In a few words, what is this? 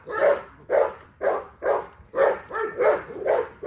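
dog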